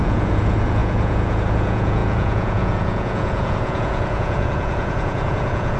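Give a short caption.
Truck's diesel engine running steadily with a low, even drone, heard from inside the cab as it rolls slowly through a truck lot.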